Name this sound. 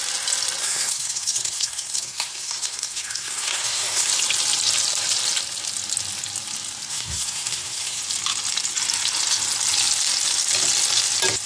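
frying food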